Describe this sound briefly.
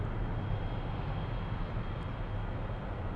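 Twin-engine jet airliner's turbofan engines running as the plane rolls away down the runway: a steady low rumble with a thin, steady high whine.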